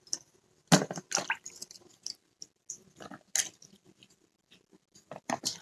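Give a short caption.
Cut bottle gourd pieces being washed by hand in a metal bowl of water, heard as scattered splashes and clunks.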